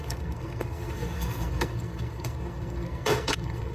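Metal tongs clicking as pieces of fried chicken are set one by one into a pan of lightly simmering cream sauce, over a faint steady sizzle. The loudest sounds are two clacks a little over three seconds in.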